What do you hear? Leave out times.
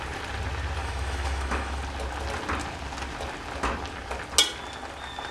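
Water boiling in a stainless steel pot of vegetables, a steady bubbling hiss. A metal spoon stirs the pot and clinks against the steel several times.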